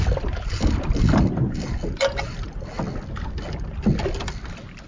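Water lapping against a small boat's hull with wind on the microphone, and a few scattered clicks and knocks.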